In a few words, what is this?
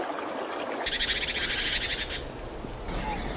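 chicken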